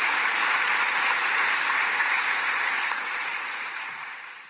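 Audience applauding, a dense patter of many hands that fades from about three seconds in and cuts off just after five.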